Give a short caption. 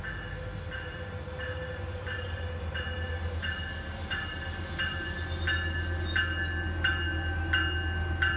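Metrolink F125 diesel locomotive's engine running with a steady low hum as the train pulls in and stands.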